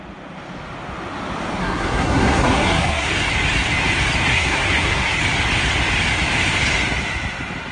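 Express passenger train passing through a station at speed. It rises from a distant rumble to a loud rush of wheels on rail about two and a half seconds in, holds for about four seconds as the coaches go by, then fades as the train draws away.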